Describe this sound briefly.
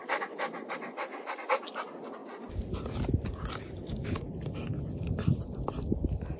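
Golden retriever panting hard, with quick, repeated breaths.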